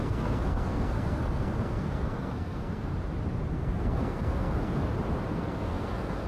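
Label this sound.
waves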